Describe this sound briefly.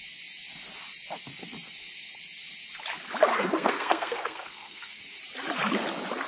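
Kayak paddle strokes in calm water.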